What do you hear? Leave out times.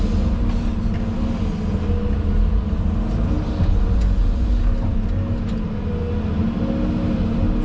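Excavator's diesel engine running steadily under working load, its note wavering slightly, with a few short knocks and rattles.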